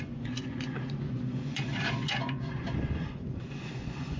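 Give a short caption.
Hand ratchet wrench clicking in bursts as the lower mounting bolt of a new front shock absorber is tightened, over the steady drone of a lawn mower engine running next door.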